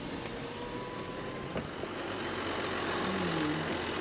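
Jeep crawling slowly over a rough, overgrown dirt two-track, heard from inside the cab: the engine and tyres make a steady rumble, with a single sharp knock a little under two seconds in.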